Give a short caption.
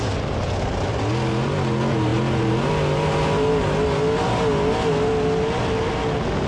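Dirt late model race car's V8 engine at racing speed, heard from inside the cockpit. Its pitch climbs and falls again and again as the throttle is opened and lifted lap after lap.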